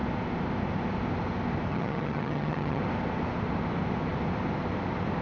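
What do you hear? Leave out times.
Steady train noise at a railway station: rolling cars and running machinery with a constant hum underneath, at an even loudness throughout.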